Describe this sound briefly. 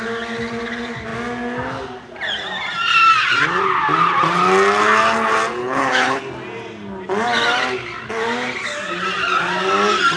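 BMW E30 drift car's engine revving hard, rising and falling in pitch again and again, with its rear tyres screeching and skidding on the asphalt as it slides.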